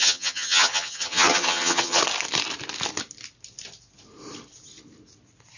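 Foil trading-card pack wrapper (2020 Topps XFL) being torn open and crinkled by hand, a dense crackling tear lasting about three seconds, then fading to faint rustling.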